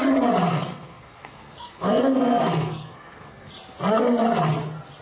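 Male lion roaring: three long calls about two seconds apart, each rising then falling in pitch.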